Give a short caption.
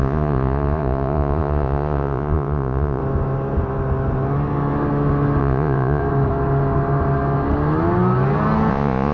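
Ski-Doo snowmobile engine under way in deep snow.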